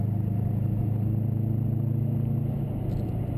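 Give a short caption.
Subaru WRX's turbocharged flat-four engine running under light throttle.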